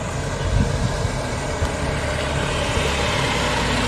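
Mini Cooper's engine and tyres rolling slowly as the car approaches, a steady low rumble growing slightly louder, with a couple of brief low surges in the first two seconds.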